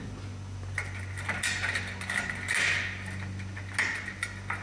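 Scattered small clicks and crackles of hands working wire splices with vinyl electrical tape and a twist-on wire nut, with one louder short rasp a little before three seconds in. A faint steady low hum underneath.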